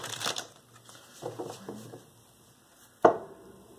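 A large deck of tarot cards being riffle-shuffled: a quick fluttering rattle of cards at the start, softer handling after it, and one sharp tap about three seconds in.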